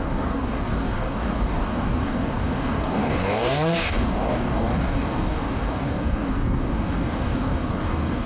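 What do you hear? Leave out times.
Road noise heard from inside a moving car: engine and tyres running steadily on asphalt.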